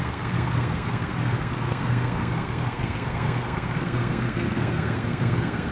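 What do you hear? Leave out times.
A steady low mechanical hum, like a motor running continuously.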